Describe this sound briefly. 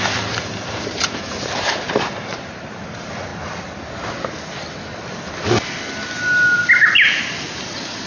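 Rural outdoor ambience.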